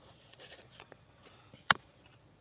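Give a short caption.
Small hatchet chopping thin branches into kindling.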